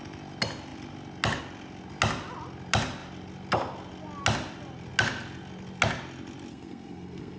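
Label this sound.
wedge strikes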